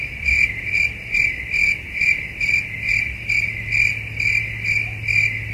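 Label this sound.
insect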